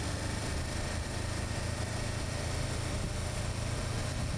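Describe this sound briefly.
Motorcycle engine idling.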